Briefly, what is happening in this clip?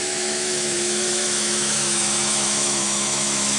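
Twin-turbocharged 2wd pulling truck's engine running loud at full power while it drags the pulling sled.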